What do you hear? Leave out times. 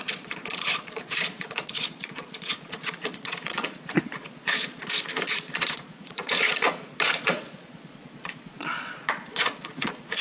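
Hand ratchet clicking in quick runs of sharp clicks as it drives the screws holding the motorcycle's ECU and backrest bracket.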